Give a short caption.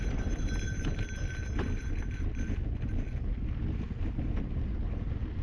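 Mountain bike rolling over dirt singletrack: a steady rumble and rattle from the tyres and bike, with wind on the camera microphone. A high-pitched buzz comes and goes through the first two-thirds.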